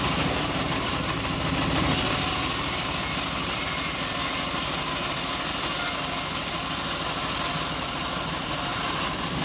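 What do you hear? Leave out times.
Homemade band sawmill running steadily while its blade rips a long slab of old teak.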